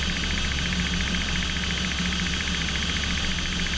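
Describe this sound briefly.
Aircraft engines and airflow heard from inside the cockpit in flight: a steady loud drone with a deep hum and a few constant tones, unchanging throughout.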